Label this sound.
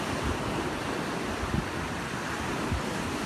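ocean waves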